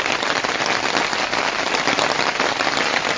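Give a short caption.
Steady rain falling on the fabric tops of pop-up canopies, a dense, even patter of many small drops.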